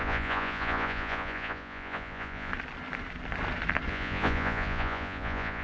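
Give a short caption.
E-mountain bike riding over a rough, stony trail: continuous crunching and crackling of tyres on gravel and rock, with the bike rattling over bumps and irregular low rumbles.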